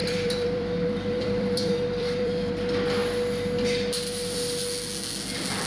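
Workshop din with a steady hum and scattered metal knocks as steel furniture tubes are clamped into a welding jig. About four seconds in, a robot's MIG welding arc strikes and runs with a steady, high-pitched crackling hiss.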